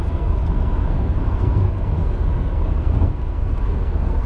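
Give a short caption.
Steady road noise inside a moving taxi's cabin: a low rumble of tyres and engine at road speed, with a faint thin steady whine above it.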